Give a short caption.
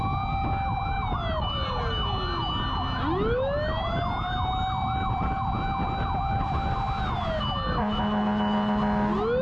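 Emergency-vehicle sirens from a fire truck parade.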